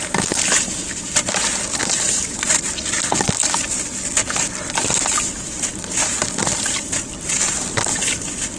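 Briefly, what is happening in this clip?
Gritty sand-cement crumbling and breaking up into water, with many irregular sharp cracks and crunches amid wet noise.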